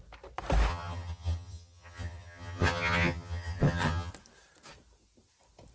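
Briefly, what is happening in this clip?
Wooden cabinet of a 1955 Telefunken Operette 6 tube radio being tilted and turned around on a workbench: a run of knocks, thumps and scrapes of wood on the bench.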